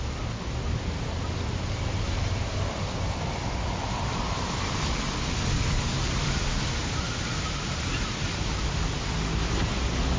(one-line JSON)
{"title": "Ulriks, Copenhagen, Denmark - Wind on groove of reeds", "date": "2012-07-09 12:50:00", "description": "Zoom h2n placed in a groove of reeds, close to a small wooden jetty in front of Frederiks Bastions, Copenhagen. Strong wind, windjammer.", "latitude": "55.68", "longitude": "12.61", "altitude": "6", "timezone": "Europe/Copenhagen"}